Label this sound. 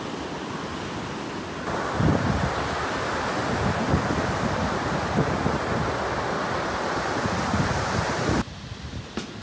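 ocean waves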